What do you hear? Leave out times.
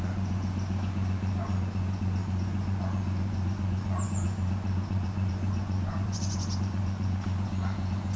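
A canal barge's diesel engine running steadily at low revs while the boat manoeuvres, a deep, even hum.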